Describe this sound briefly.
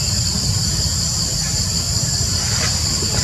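Steady high-pitched insect chorus, a continuous buzz, with a few short faint calls and a couple of sharp clicks.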